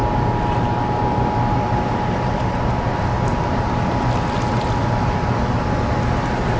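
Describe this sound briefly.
Steady rush of river water below a dam, with a steady hum running underneath.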